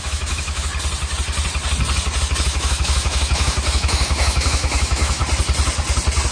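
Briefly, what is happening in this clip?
Three-cylinder live-steam 7¼-inch gauge BR 8P 'Duke of Gloucester' model locomotive running on a rolling road against its steam brake: a fast, even exhaust beat with steam hissing from the open cylinder drain cocks, over a steady low hum.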